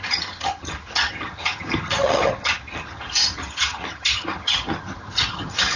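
Close-miked eating sounds: chewing and crunching, a string of irregular sharp mouth clicks, about two a second.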